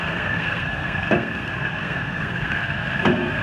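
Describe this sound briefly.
Fire apparatus running hard as it pumps water through hose streams.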